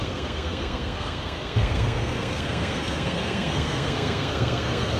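Surf breaking and washing up on a sandy beach, a steady rushing noise mixed with wind buffeting the microphone; it gets louder about one and a half seconds in.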